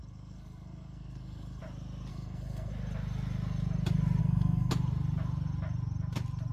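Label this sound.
cane cutting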